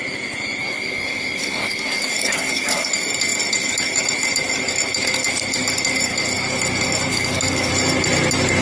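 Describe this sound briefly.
Newborn puppies suckling at their mother's teats.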